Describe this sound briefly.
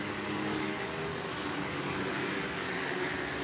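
A field of pit bike engines racing, many small motorcycle engines revving up and down through the corners at once.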